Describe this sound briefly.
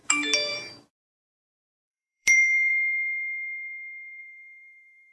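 A pencil writing on paper.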